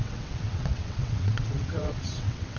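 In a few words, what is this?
background noise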